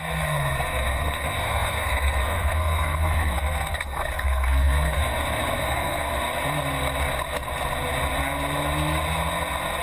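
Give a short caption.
Race car engine heard from inside the cabin, revving up and dropping back again and again as the car is driven hard on a dirt track, over a steady rush of road noise.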